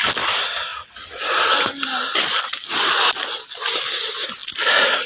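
Footsteps crunching and rustling through dry banana leaves and undergrowth on a steep climb, with hard, panting breaths from a tired climber.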